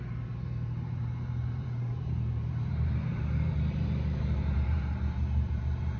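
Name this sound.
heat gun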